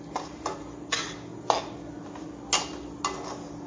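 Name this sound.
spatula on pan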